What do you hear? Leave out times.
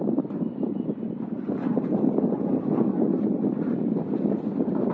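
Wind buffeting the camera microphone outdoors, a loud, steady rumbling noise with a few faint clicks through it.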